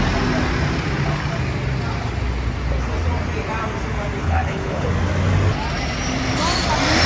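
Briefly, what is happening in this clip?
Urban street traffic: a steady rumble of passing cars.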